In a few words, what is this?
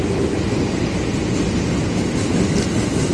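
train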